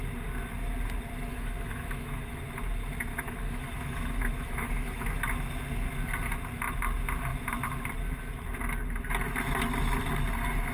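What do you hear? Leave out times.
Wind rushing over the microphone of a camera mounted on a hang glider's wing in flight.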